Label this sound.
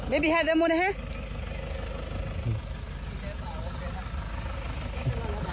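speech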